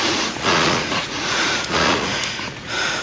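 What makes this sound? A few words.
breathing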